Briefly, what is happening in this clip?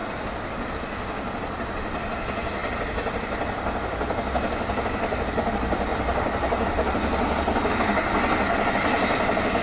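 Narrow-gauge steam train approaching, its running and wheel clatter growing steadily louder.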